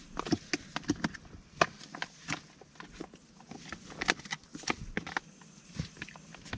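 A plastic food pouch being handled and opened: irregular crinkling and crackling of the stiff packaging, with small sharp clicks.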